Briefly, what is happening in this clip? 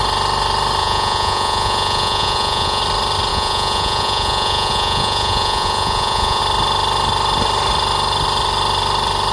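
Electric motor of a benchtop leatherworking machine running with a steady hum.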